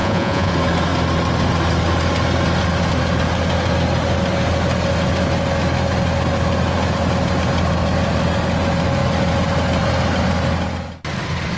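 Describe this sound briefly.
Kubota DC-105X rice combine harvester running steadily as it cuts and threshes rice, its engine and threshing drum giving a constant drone.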